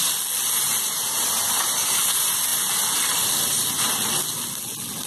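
Water and oil sizzling and hissing on a hot iron tawa as water is spread by hand over the top of a thalipeeth flatbread. The hiss eases a little near the end.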